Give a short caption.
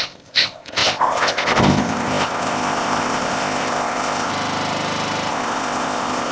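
Petrol generator being pull-started: several sharp bursts from the recoil starter and engine.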